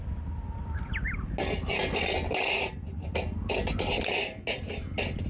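Metal clanking and scraping as a round wire mesh grate is set into a steel round BBQ grill bowl and shifted with metal tongs. It is a quick run of clanks and rattles starting about one and a half seconds in.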